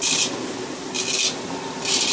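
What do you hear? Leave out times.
Straight razor scraping stubble through shaving lather.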